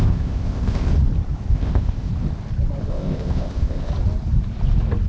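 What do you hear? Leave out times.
Wind buffeting the microphone in a steady low rumble, over water rushing and splashing along the hull of a sailboat under way.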